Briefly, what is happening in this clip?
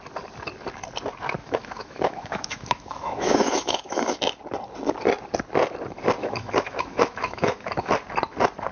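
Close-miked eating of jjamppong jjageuli, a spicy seafood noodle stew: rapid wet chewing and mouth clicks, with several louder slurps of noodles and broth.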